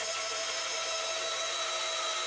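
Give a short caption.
A band saw cutting wood: a steady machine hum under a hiss of sawing and several fixed high ringing tones.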